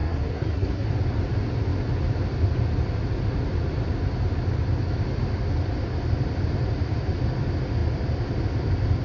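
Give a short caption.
Strong storm wind blowing hard against the microphone, a steady low rumbling rush with no letup.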